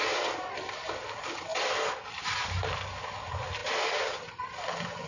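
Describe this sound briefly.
Dry, gritty concrete mix being scooped by hand and poured back into a bucket, heard as about six separate bursts of grainy hiss as the grains stream down and land, with softer rustling between the pours.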